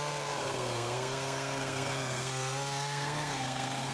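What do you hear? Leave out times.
Stihl two-stroke chainsaw carving into a wooden block, the engine running at high revs under load. Its pitch drops sharply and climbs back several times as the throttle is eased off and opened again between cuts.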